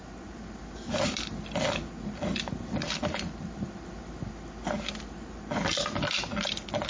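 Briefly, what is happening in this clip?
A cat batting a plastic treat-dispensing wobble toy across a tile floor.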